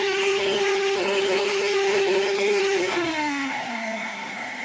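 Table saw motor and blade running free with a steady whine, then switched off about three seconds in, the whine falling in pitch and fading as the blade coasts down.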